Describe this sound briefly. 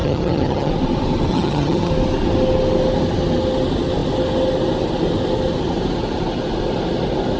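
Automatic drive-thru car wash machinery running, heard from inside the car.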